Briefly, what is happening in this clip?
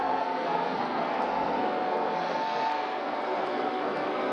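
Robotic polishing wheel spinning against a metal seat frame: a steady whine over a rushing, grinding noise, swelling a little now and then as the wheel works across the part.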